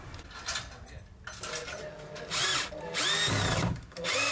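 Cordless drill driving screws up into a cabinet door hinge in short trigger pulls. A brief blip is followed by two longer runs of under a second each, the motor whine rising, holding and cutting off.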